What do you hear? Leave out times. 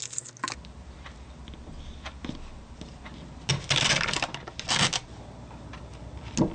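Food packaging being handled: a thin plastic wrapper crinkling as it is peeled off a muffin.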